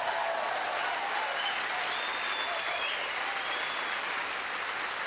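Steady applause from many hands clapping, with a few faint voices over it.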